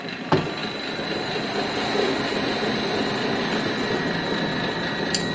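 A click shortly after the start, then the machine trainer's blower fan running steadily, a continuous rush of air pushing up the clear tube and holding the ping-pong ball afloat.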